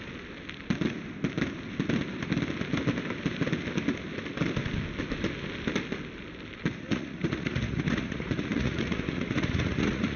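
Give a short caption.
Aerial fireworks display: many shells bursting in quick succession, a dense, unbroken stream of bangs and crackles.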